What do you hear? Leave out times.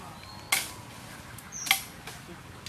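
A hand tool chopping at bamboo stems.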